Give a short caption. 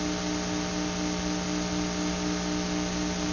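Steady, faint electrical mains hum with a light hiss underneath, from a VHS tape transfer playing a blank stretch.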